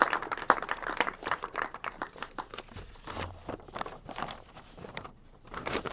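Paper rustling and quick light clicks close to the lectern microphones as notes are set down and arranged, with a dull bump about three seconds in.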